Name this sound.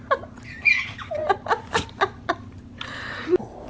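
child laughter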